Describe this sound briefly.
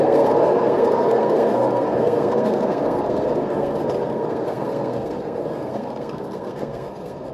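Paint-pour spinner turning a freshly poured tile.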